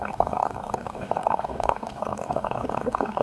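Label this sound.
water pouring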